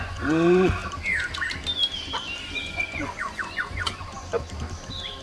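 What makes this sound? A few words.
chicken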